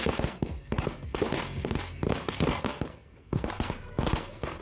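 Firecrackers bursting on the ground in a rapid, irregular series of sharp bangs, several a second, with a brief lull about three seconds in before the bangs start again.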